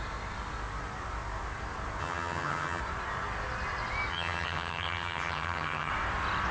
4901, Lithuania, in the tube
some tube blocking the path to the wood. I had only iOgone and Sennheiser Ambeo headset with me, so I placed ambeo mics inside the tube to reveal inner resonances
Utenos apskritis, Lietuva